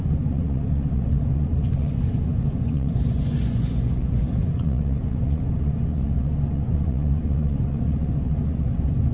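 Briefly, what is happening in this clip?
Steady low rumble of a parked car's idling engine heard inside the cabin, with faint short rustles and chewing sounds a few times.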